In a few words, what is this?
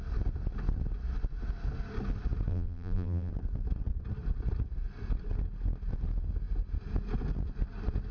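pickup truck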